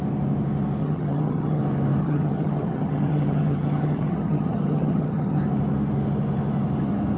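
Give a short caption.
Ferry's diesel engine running with a steady low drone, heard from aboard.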